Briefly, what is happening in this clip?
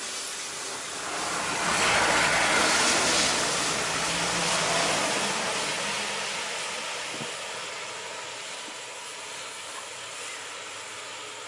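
Road traffic: a bus drives past close by.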